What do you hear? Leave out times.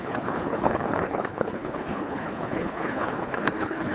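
Riding noise of a bicycle heard through a camera mounted on the bike: tyres rolling on asphalt and wind rushing past, with several sharp clicks and rattles from the bike over bumps.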